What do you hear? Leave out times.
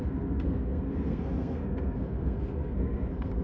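Cabin noise inside an SRT high-speed train car under way.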